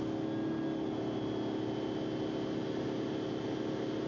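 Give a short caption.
ARFF crash-rescue truck's engine running hard and steady to drive its fire pump while its turret discharges a stream of foam solution, with a steady hiss of spray.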